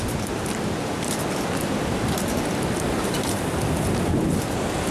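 Gale-force wind blowing across the camera microphone: loud, steady rushing wind noise, with scattered crackles through it.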